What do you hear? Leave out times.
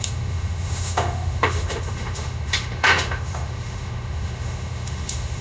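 Plastic MC4 solar cable connectors being handled and clicked together.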